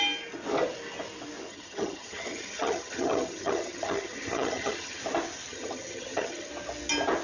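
Steel spoon scraping and clinking against a small steel kadai as banana and grated coconut are stirred in ghee, in irregular strokes about two a second, a few ringing briefly. A steady frying hiss runs underneath.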